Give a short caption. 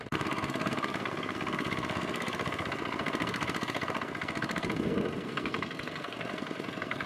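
Kubota RT120 walking tractor's single-cylinder diesel engine running under load as it hauls a loaded rice trailer through mud.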